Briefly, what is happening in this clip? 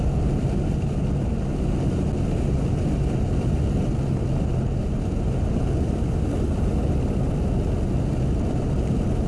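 Holden VE Commodore SS 6.0-litre V8 through a full XForce exhaust.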